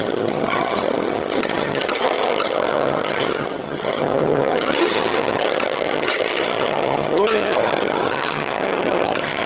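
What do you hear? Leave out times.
Skateboard wheels rolling on smooth concrete, with many sharp pops and clattering board landings from flip tricks at irregular intervals.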